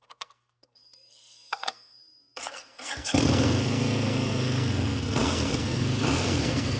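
A Ronin 47 motorcycle's Buell 1125R V-twin being started. After a few clicks and a faint whine as the ignition is powered up, the starter cranks briefly about two and a half seconds in, and the engine catches and settles into a steady idle with a couple of short throttle blips. The exhaust is not too loud.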